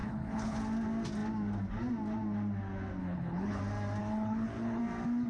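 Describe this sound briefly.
Renault Twingo R2 rally car's 1.6-litre four-cylinder engine heard from inside the cabin, driven hard: the engine note keeps climbing under full throttle and dropping at each gear change or lift.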